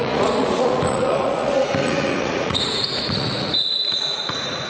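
Basketball bouncing on the court floor: several irregular thuds, over voices in the hall, with a thin high-pitched squeal holding through the middle.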